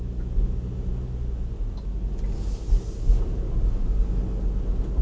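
Steady low rumble of road and engine noise heard inside the cabin of a moving car, with a brief hiss a little before halfway.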